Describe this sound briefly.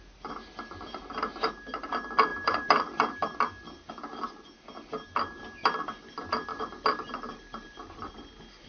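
A hand-turned potter's banding wheel spinning, rattling and clicking as it turns, in several spells with short pauses between, with a thin steady whine under the clicks.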